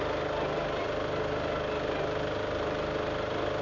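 A steady mechanical hum with a fast, even rattle low down, unchanging throughout.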